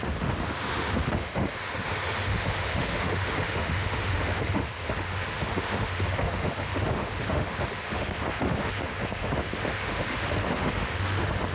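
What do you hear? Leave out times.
Motor tender running fast over choppy sea: wind buffeting the microphone and water rushing and slapping at the hull, with a steady low engine drone underneath.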